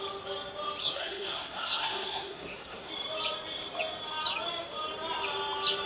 Santiago de Cuba, patio con macho